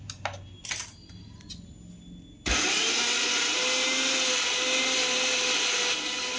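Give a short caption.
Electric mixer grinder with a small steel chutney jar grinding onion, garlic, chilli and ginger into a coarse paste. First a few clicks and taps of the spoon and lid on the jar.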